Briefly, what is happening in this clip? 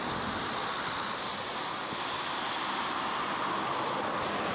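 Cars driving past on an asphalt road.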